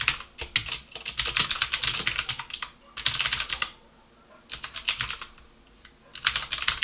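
Typing on a computer keyboard: several runs of rapid keystrokes with short pauses between them.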